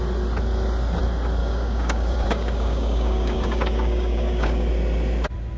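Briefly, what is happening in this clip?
A heavy engine running steadily.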